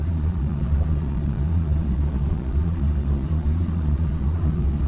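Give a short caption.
Disneyland Monorail train running along its beamway, heard from inside the front nose cab: a steady, even low rumble from its rubber-tyred running gear and drive.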